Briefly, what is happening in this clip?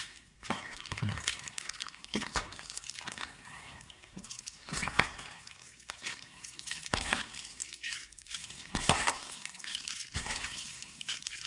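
Wooden chopsticks mixing thick ganjjajang noodles through black bean sauce in a plastic takeout bowl.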